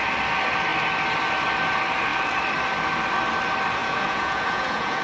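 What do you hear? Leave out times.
HO-scale model diesel locomotives hauling a freight train along the layout track: a steady mechanical running sound with a faint steady whine.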